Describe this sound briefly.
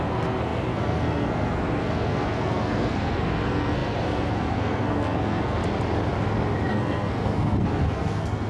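Single-engine Piper PA-28 Warrior's four-cylinder piston engine running steadily as the plane flies by, heard from the ground under a steady rush of wind noise.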